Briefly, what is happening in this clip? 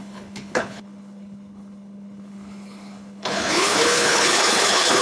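Cordless drill running as it drills into a wooden board.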